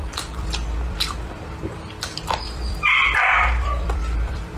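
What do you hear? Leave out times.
A dog barking.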